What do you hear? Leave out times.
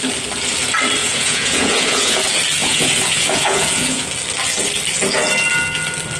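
Mustard oil sizzling steadily in an aluminium kadai as fried potato wedges are lifted out with a metal ladle. The ladle knocks against the pan a few times.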